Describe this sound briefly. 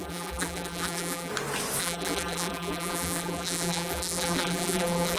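Thin embossing metal foil crinkling and clicking in short sharp crackles as it is pressed and folded around a star-shaped tree topper.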